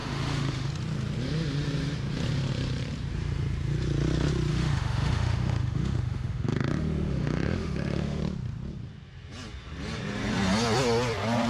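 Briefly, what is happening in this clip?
Off-road dirt bike engines revving up and down as bikes ride past one after another on a dirt trail.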